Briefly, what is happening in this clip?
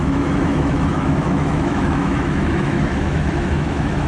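Jet engines of an Airbus A320 running steadily and loudly as the airliner rolls along a rain-soaked runway, mixed with a continuous hiss of spray and rain.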